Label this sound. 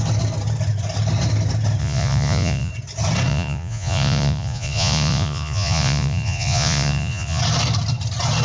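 monster truck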